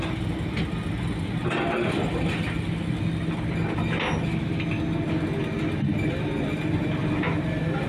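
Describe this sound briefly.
Diesel engine of a SANY crawler pile-driving rig running steadily at an even pitch while it hoists a concrete pile. Occasional sharp metallic clanks come through.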